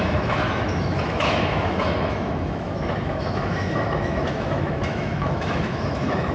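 Hoofbeats of a six-horse hitch of Belgian draft horses trotting on a dirt arena floor, mixed with the rumble of the hitch wagon rolling behind them.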